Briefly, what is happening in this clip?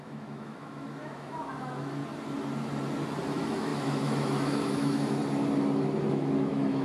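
Class 170 Turbostar diesel multiple unit running into the platform close by.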